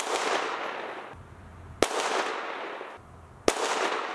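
Three handgun shots, spaced a little under two seconds apart, each followed by a long echo that fades away.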